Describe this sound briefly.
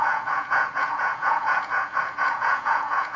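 Sound decoder of a Rivarossi H0 Chapelon 4-6-2 model steam locomotive playing rapid, even steam-exhaust chuffs through its small onboard speaker as it runs on a rolling-road test stand.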